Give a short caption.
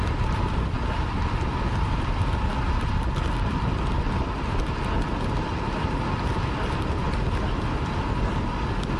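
Steady rush of wind buffeting an action camera's microphone on a bicycle moving at race speed, mixed with road and tyre noise, with a faint steady whine running underneath.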